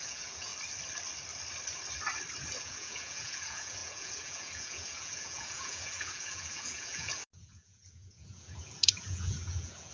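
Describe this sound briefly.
Steady hiss of running water.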